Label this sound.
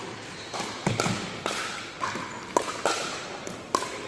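pickleball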